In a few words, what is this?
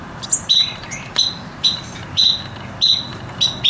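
wren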